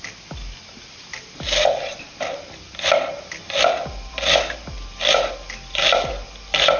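Chef's knife chopping an onion on a wooden cutting board: a few light taps at first, then from about one and a half seconds in about seven sharp knife strikes against the board, roughly one every three-quarters of a second.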